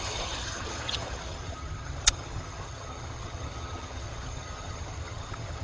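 Wind buffeting the microphone: a steady low rumble with hiss, broken by one sharp click about two seconds in.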